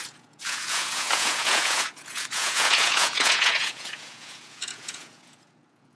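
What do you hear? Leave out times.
Plastic shopping bag rustling and crinkling in three long stretches as packaged craft supplies are pulled out of it.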